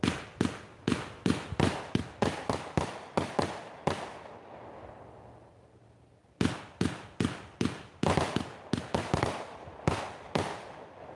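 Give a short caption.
A 500-gram consumer firework cake firing.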